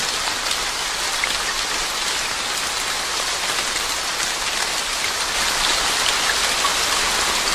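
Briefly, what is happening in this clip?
Steady rain falling onto a flooded road, drops splashing into the standing water, with scattered individual drop ticks.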